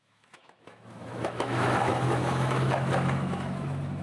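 Skateboard rolling on hard concrete, fading in, with a steady low rumble and a string of sharp clacks from the wheels and board. It cuts off suddenly, as an edited clip.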